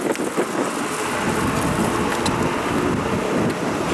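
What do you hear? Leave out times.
Electric train running along the elevated railway viaduct close by.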